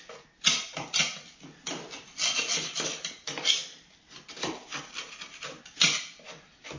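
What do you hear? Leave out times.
Water-soaked drywall being scraped and picked away at its base with a metal hand tool.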